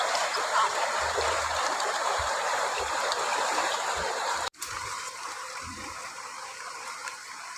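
Shallow river flowing, a steady rush of water; it drops quieter after a cut about four and a half seconds in.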